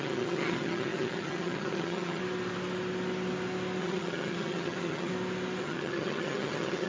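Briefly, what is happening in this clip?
Forklift engine running steadily while it lifts a section of drill-rig mast.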